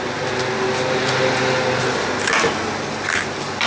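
Crafting handling sounds from a glue bottle and paper card on a cutting mat: a quiet stretch, then three short taps in the second half, the first the loudest.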